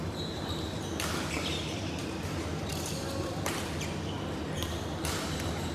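Badminton rally: about six sharp hits of rackets striking a shuttlecock, spread a second or two apart, the loudest near the end, over the steady hum and chatter of a busy badminton hall.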